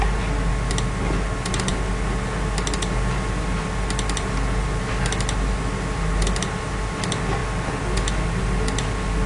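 Computer mouse buttons clicking, mostly in quick pairs like double-clicks, about once a second, over a steady low hum and hiss.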